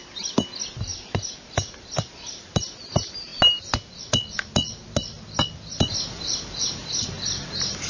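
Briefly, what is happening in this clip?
Stone roller crushing and grinding fresh turmeric on a flat stone grinding slab (ammi).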